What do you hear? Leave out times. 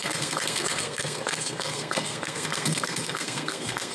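Handheld shock pump being worked to raise the main air chamber pressure of a Fox Float X Evol shock: a fast, irregular run of light clicks and rattles.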